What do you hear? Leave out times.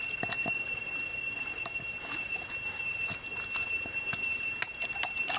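A spoon working chilli marinade over crocodile meat in a metal wok: soft scattered taps.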